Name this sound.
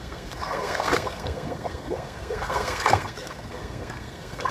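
water splashing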